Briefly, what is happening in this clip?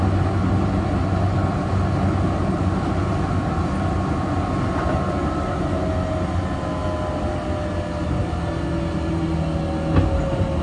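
Keihan 6000 series electric train running, heard from inside the car: a steady rumble of wheels on rail under the whine of the traction motors.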